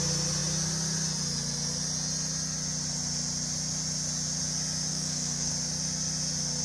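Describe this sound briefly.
Norwood portable bandsaw mill running under load, its small engine holding a steady speed while the band blade saws through a log.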